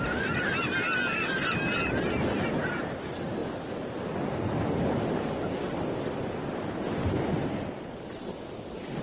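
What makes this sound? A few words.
ocean surf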